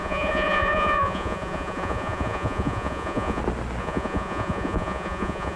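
A domestic cat meows once, a single drawn-out meow about a second long near the start.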